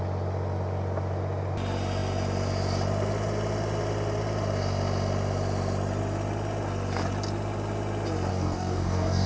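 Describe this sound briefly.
Excavator engine running steadily under load, its note shifting abruptly a few times.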